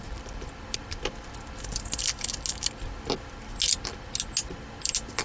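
Handling noise and small sharp plastic clicks from a Sofabaton U2 universal remote being picked up and its battery cover worked. The clicks are faint and sparse at first, then come louder and closer together in the second half.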